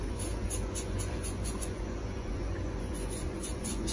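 Kitchen knife paring the skin off a raw potato in short, faint scraping strokes, over a steady low hum.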